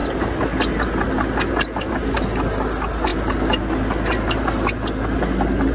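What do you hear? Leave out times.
Diesel engine of heavy earthmoving machinery running steadily, with many small knocks and rattles throughout.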